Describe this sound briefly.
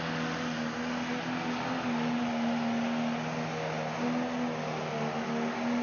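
Turbocharged diesel engine of a 10,000 lb Pro Stock pulling tractor running at full throttle under load as it drags the weight-transfer sled, its note holding nearly steady with a few small drops in pitch.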